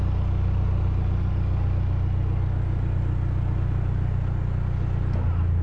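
Narrowboat's diesel engine running steadily at low revs. Its low note shifts and grows louder about five seconds in.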